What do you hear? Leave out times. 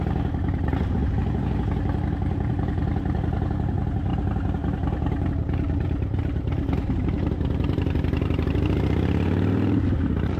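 Harley-Davidson Dyna Fat Bob's air-cooled V-twin engine running loud as the bike rides off.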